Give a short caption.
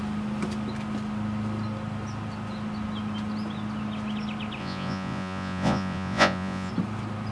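The converted Chevrolet Express van's electric drive motor and driveshaft run with a steady low hum.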